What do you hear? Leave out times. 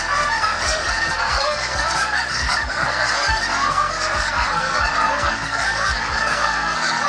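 A large flock of geese in flight, honking, with many calls overlapping into a continuous din.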